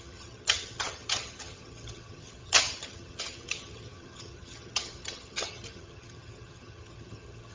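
A deck of oracle cards shuffled by hand: a run of irregular sharp card snaps and taps, the loudest a little past the middle, over a steady low hum.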